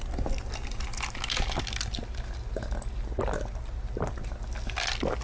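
Close-up eating sounds: chewing with scattered small clicks and taps as a plastic cup is picked up and drunk from.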